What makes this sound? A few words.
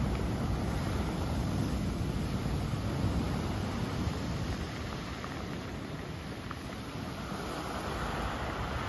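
ocean waves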